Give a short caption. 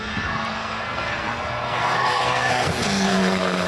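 Race car engine passing at speed on the hill road.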